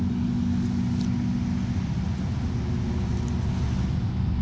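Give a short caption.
Fans of a large multi-fan air-cooled condenser running: a steady low motor hum with a rush of moving air.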